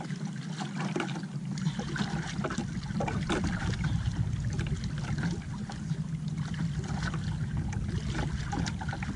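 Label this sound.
wind noise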